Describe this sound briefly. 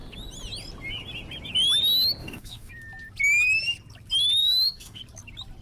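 Female oriental magpie-robin (kacer) calling, a call that stirs males to sing.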